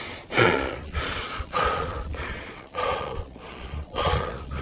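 A man breathing hard, four heavy gasping breaths a little over a second apart, from the strain of dragging a whitetail deer carcass.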